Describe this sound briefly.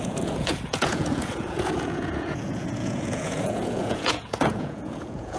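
Skateboard wheels rolling on asphalt, with sharp wooden clacks of the board popping and landing.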